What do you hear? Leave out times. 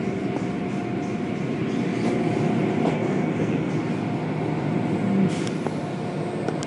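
A steady mechanical hum with a few sharp clicks scattered through it.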